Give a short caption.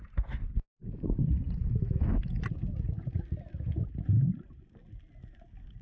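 Underwater.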